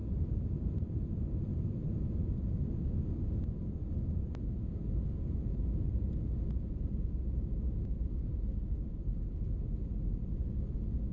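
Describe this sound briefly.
Steady low rumble of jet airliner cabin noise with the engines running, its loudness holding even throughout. A couple of faint clicks sound above it.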